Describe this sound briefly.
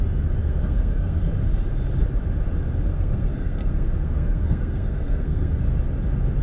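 Steady low rumble of a vehicle heard from inside its cabin as it drives slowly through deep snow, with a few faint ticks.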